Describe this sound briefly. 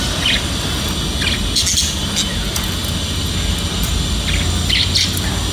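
Pet budgerigars chirping in their cage.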